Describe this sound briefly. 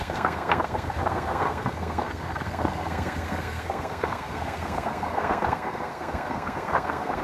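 Riding a motor scooter.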